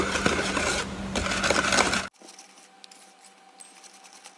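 Spatula stirring flour into wet cake batter in a stainless steel bowl: a continuous scraping, stirring noise over a low steady hum. About halfway through it cuts off abruptly to near silence with only a faint steady tone.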